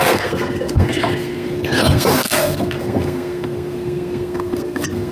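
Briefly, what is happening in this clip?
A child blowing bubbles through a bubble wand.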